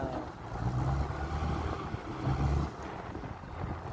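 Diesel engine of a tractor-mounted sugarcane grab loader running under load, its low note swelling and easing a few times as the crane arm works the cane.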